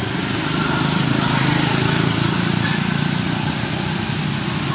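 Low, steady rumble of motor traffic, swelling about a second in and easing off toward the end, like a vehicle passing.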